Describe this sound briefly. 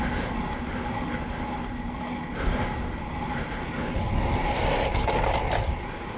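Riding noise from a road bike picked up by its camera.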